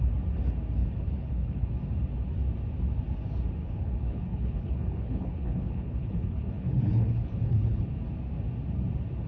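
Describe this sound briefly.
Electric commuter train running along the line, heard from inside the carriage: a steady low rumble of wheels on rails.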